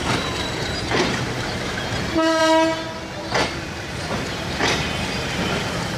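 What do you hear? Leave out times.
Passenger train rolling past, its wheels knocking now and then over rail joints.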